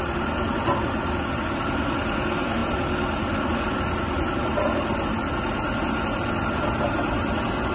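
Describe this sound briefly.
JCB 3CX Sitemaster Eco backhoe loader's diesel engine idling steadily, with a few faint knocks along the way.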